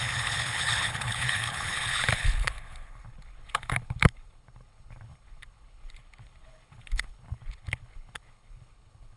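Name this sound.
wind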